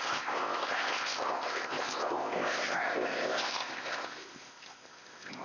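Wading steps through shallow flooded marsh water: irregular sloshing and splashing, quieting briefly near the end.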